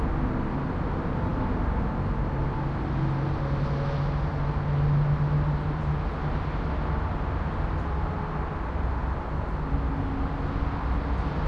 Binaural ambience outdoor alley patio next to highway
8.5 minutes of sitting on a patio next to busy I-35 at night. 'Binaural'-esque rig using micbooster clippy lavs stuck into silicone ears into a Zoom H6.
primo, street, field-recording, micbooster, cars, road, street-noise, alley, interstate, binaural, turnpike, city-noise, overpass, noise, ambience, wind, em272, stereo, urban, patio, highway, traffic, city, clippy, outdoor